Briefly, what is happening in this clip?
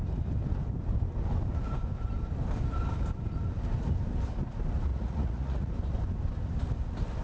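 Victorian electric tramcar running along the line: a loud, steady low rumble of the car on the rails, mixed with wind buffeting the microphone.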